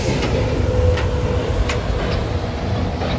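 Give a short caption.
Diesel-hauled freight train rolling past: a steady low locomotive engine rumble.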